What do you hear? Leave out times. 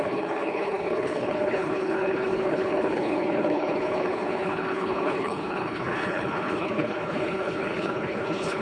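Air compressor running steadily as it fills its tank: a continuous hum with several steady tones.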